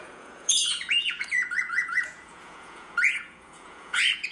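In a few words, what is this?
parrot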